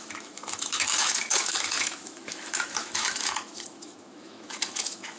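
Hard plastic toy-capsule pieces and packaging clicking and clattering as they are handled, in a few short flurries.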